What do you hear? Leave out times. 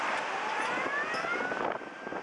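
Electric motor whine of a moving mobility scooter over road noise.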